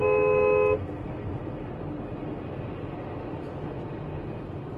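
A car horn gives one loud honk of under a second near the start, followed by the steady noise of a car driving along the road.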